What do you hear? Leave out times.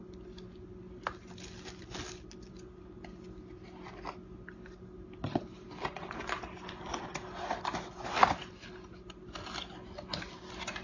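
Cardboard phone box and plastic wrapping handled during an unboxing: the box slides open, packaging rustles and crinkles, and small clicks and taps come in irregular clusters.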